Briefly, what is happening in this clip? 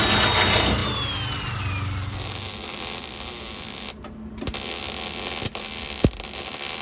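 Corded electric drill boring into steel seat-frame tubing.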